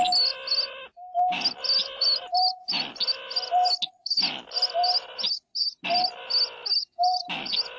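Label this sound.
bird calls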